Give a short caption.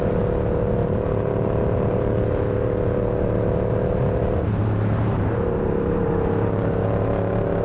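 A road vehicle's engine running steadily under way.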